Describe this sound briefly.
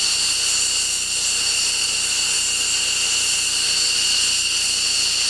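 F-15 fighter's twin turbofan jet engines running at low power as it taxis, a steady high-pitched whine over a rushing noise that holds level throughout.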